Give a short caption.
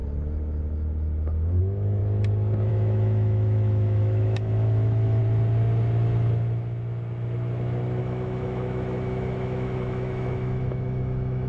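Small boat's outboard motor running under way.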